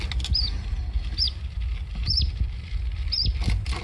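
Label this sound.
budgerigar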